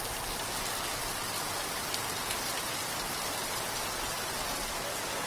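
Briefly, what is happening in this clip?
Heavy rain falling steadily and splashing on wet ground.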